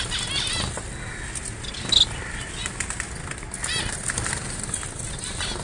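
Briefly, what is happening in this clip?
A caged flock of Bengalese (society) finches and spice finches chirping, with many short, high, repeated call notes, and wings fluttering as birds flit between perches.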